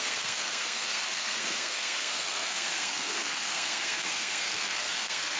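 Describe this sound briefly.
Steady rush of water from a small mountain waterfall and its stream, growing slightly louder.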